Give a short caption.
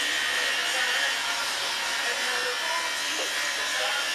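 Electric hair clippers running steadily while trimming short hair at the back of the head.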